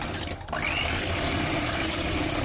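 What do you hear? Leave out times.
Electric hand mixer running, its twin beaters whisking a thin mixture of eggs, milk and sugar.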